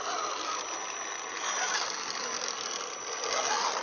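Scale RC Land Rover Defender 90 crawler's electric motor and geared drivetrain whining and chattering as it drives with wheels spinning through deep mud. A thin steady high whine sets in about a second in.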